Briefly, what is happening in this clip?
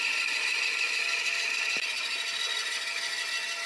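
Band saw cutting through thick pine blocks: the running motor and blade with a rough rasping as the blade chews through the wood.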